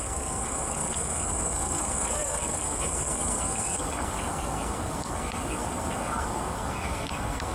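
An insect stridulating in a high, steady buzz that cuts off suddenly about three and a half seconds in. Faint short chirps and a few light clicks near the end sit over a low steady rumble.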